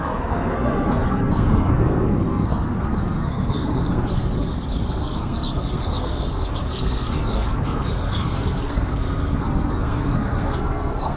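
Street ambience: a steady hum of road traffic, a little louder in the first couple of seconds, with high chirping in the middle of the stretch.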